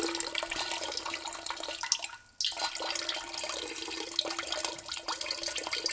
Pouring water in a metal cooking pot.
Recorded with Tascam DR-40X.